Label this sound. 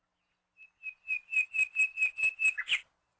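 bird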